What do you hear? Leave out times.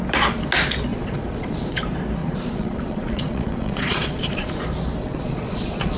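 Mouth sounds of eating pork hock and rice: chewing and biting.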